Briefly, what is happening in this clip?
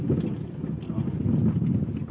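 Car cabin noise while driving over a rough dirt and gravel road: a steady low rumble of engine and tyres, with faint scattered knocks.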